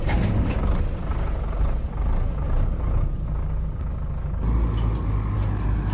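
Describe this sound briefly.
Sonalika Tiger tractor's diesel engine running while the tractor pulls a trailer through mud, with scattered short knocks.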